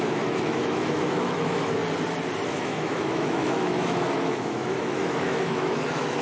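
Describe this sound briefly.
A field of 305 sprint cars racing on a dirt oval: several V8 engines running hard at once, their sound overlapping into one steady, loud noise.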